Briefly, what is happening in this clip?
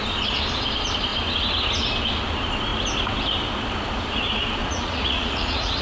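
Steady high-pitched trilling and short chirps of the woodland background.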